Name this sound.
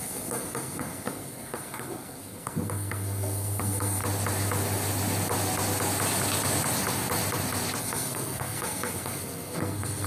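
finger tapping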